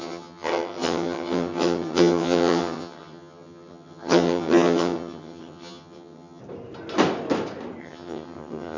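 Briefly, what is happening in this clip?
Sheet-metal trailer siding panel being pushed and worked into place by hand: scattered knocks, bangs and rattles of the thin metal.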